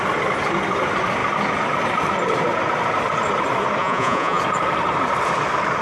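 Steady background hubbub of an exhibition hall: indistinct crowd chatter and general noise, with no one voice standing out.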